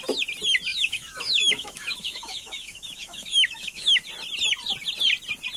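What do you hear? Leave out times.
Month-old chicks peeping nonstop, a dense chorus of short high chirps.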